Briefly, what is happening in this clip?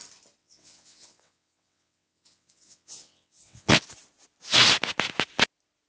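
Handling noise from a phone being moved and covered close to the microphone: soft rustling.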